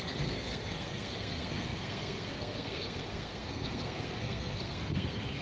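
Outdoor city ambience: distant road traffic as a steady wash of noise, with a few soft low bumps.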